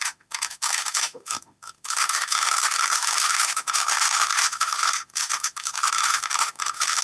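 3x3 speedcube, a Moyu Weilong WR, being turned fast by hand: rapid clicking and clacking of the plastic layers. A few scattered turns at first, then a fast, nearly unbroken run of turning from about two seconds in, with a short pause near five seconds.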